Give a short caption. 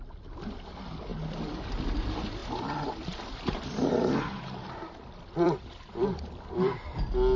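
Girls yelling and shrieking in short, rising-and-falling cries over a rushing noise of water and wind.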